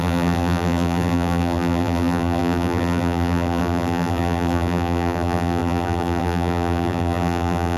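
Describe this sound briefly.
John Deere tractor engine running steadily, heard from inside the cab.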